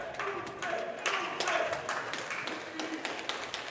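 Boxing-hall crowd and corners shouting to the fighters, with many sharp taps and claps scattered through.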